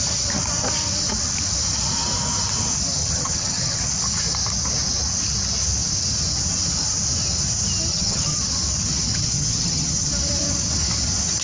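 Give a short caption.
Steady high-pitched chorus of insects.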